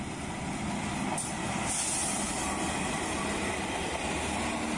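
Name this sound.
train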